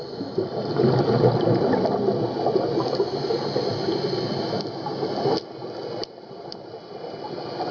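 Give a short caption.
A scuba diver's regulator exhaust bubbles gurgling, heard underwater.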